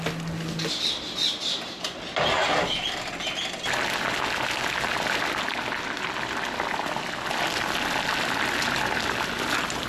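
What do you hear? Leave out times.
Ground beef frying and sizzling in a nonstick frying pan as it is stirred.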